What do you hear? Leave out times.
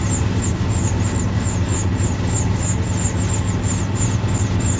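Nestling birds begging.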